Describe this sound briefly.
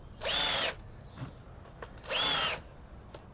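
A DeWalt cordless drill driving screws into pallet-wood slats in short runs, about nine of them, the motor rising in pitch as it spins up each time.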